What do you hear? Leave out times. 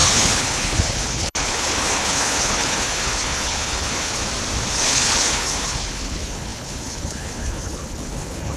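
Sea surf breaking on a sandy beach.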